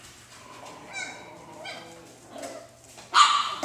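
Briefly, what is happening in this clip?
Alaskan Klee Kai puppies barking at play.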